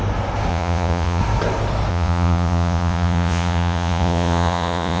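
Semi-truck diesel engine running close by, a steady low rumble.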